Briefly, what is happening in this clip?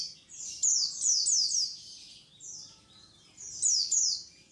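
Female pleci (white-eye) calling noisily.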